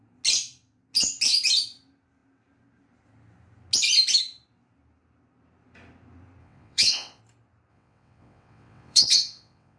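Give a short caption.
Lovebird giving shrill, high chirps.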